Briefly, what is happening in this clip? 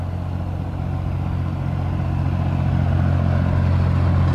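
Vintage farm tractor engine running steadily as the tractor drives past.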